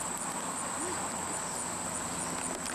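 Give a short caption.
Insects, crickets or similar, trilling steadily in a high-pitched, evenly pulsing drone.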